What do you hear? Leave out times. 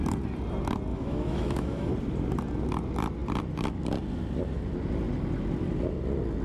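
Sport bike engine running at speed among a pack of motorcycles, with heavy wind rumble on the helmet-camera microphone.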